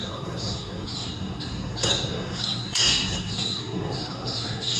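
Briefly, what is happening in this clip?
Steel wire skimmer and spoon clinking and tapping against a stainless steel bowl as a fried bread round is pushed around in sugar syrup: irregular clinks.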